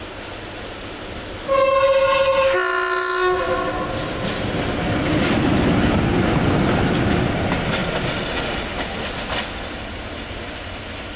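SM42 diesel-electric shunting locomotive sounds its horn about one and a half seconds in, a higher note then a lower one, then passes close by running light, its diesel engine loud with the wheels clacking over the rail joints, and fades as it moves away.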